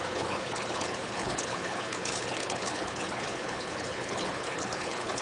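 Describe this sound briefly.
Aquarium filter running: a steady trickle and splash of water with streams of bubbles, under a faint constant hum.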